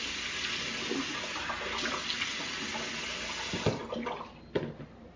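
Bathroom sink faucet running steadily onto hands and into the basin, then shut off about four seconds in. Two short sharp sounds come right after it stops.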